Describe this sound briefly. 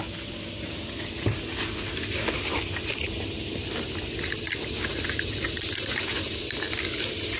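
Four small plastic frisbee whistles sounded one after another.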